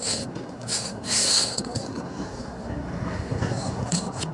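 A few short hissing bursts over a faint steady hum, the loudest about a second in.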